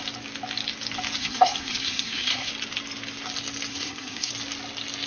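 Hilsa fish pieces sizzling and crackling as they fry in hot oil in a pan. A few light knocks break in, the sharpest about one and a half seconds in.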